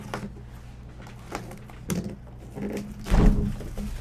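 Plastic shrink-wrap being cut and peeled off a cardboard trading-card box, with scattered small clicks and crinkles and a louder handling thump about three and a half seconds in.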